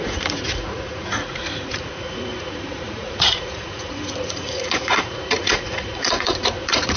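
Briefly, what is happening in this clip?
Sharp clicks and taps of a 3D-printed plastic frame brace knocking against the acrylic top frame of an Anet A8 3D printer as it is pressed into place by hand.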